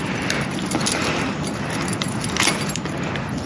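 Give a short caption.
Sharp metallic clicks and clinks of metal fishing tackle being handled while a caught pike is unhooked.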